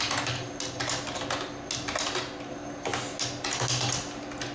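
Typing on a computer keyboard: a quick, uneven run of key clicks, with a louder key press near the end.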